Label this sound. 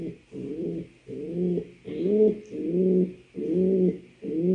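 pigeon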